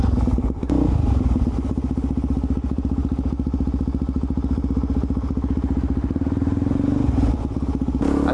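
Single-cylinder four-stroke engine of a Suzuki DR-Z400SM supermoto running under throttle at steady revs, heard from the rider's helmet, with a thump about half a second in; the note changes near the end.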